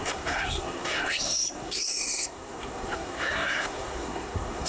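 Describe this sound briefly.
Baby langur squealing.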